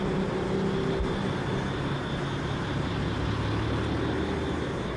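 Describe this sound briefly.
Street traffic: vehicle engines running and passing close by over a steady wash of road noise.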